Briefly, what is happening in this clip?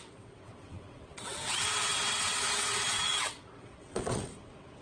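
DeWalt cordless drill boring pilot holes into wood.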